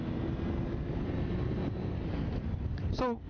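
Yamaha R1 sport bike's inline-four engine running under acceleration at road speed, its note climbing slowly and then dropping away about one and a half seconds in, under heavy wind rush on the microphone.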